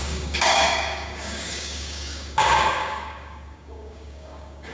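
Heavily loaded deadlift barbell set back down on the gym floor: a clank of the weight plates about half a second in, then a louder metallic clank about two and a half seconds in that rings briefly.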